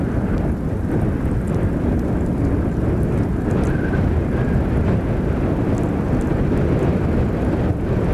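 Steady low rumble of wind on the microphone, with faint scattered crackles as the lava flow front burns through vegetation.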